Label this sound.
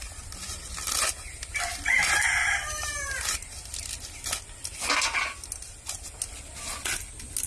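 rooster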